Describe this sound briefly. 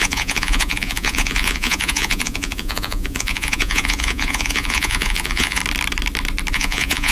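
Fast, continuous typing on a KBD67 Lite R2 custom mechanical keyboard with unlubed Salmon tactile switches and GMK Peaches n Cream keycaps, giving a dense, pretty high-pitched clacking.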